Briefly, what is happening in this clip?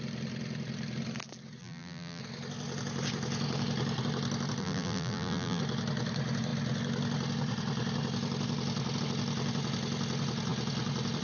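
A 1980 Honda CB650 Custom's air-cooled inline-four is running through aftermarket Kerker 4-into-2 exhausts.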